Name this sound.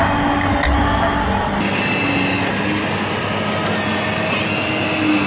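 RC excavator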